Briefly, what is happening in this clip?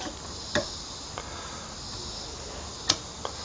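Piston rings being worked by hand into a piston's ring grooves: a few light metallic clicks and snaps.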